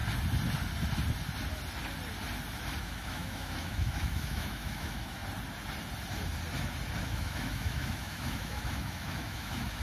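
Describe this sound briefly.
Wind buffeting the microphone in uneven gusts, over the steady running of the Kisfaludy paddle steamer as it passes along the water.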